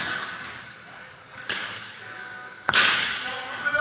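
A beach volleyball struck three times by players' forearms and hands, sharp slaps a little over a second apart, the last the loudest. Each hit rings on in the echo of a large indoor sports hall.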